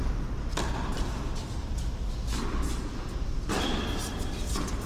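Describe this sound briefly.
Tennis rally on an indoor court.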